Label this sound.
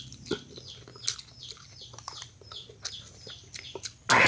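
bird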